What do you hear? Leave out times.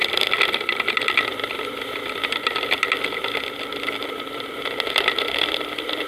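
Powerboat engine running steadily at low speed.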